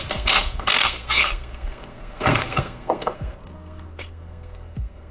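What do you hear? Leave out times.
Metal engine parts being handled on a steel workbench.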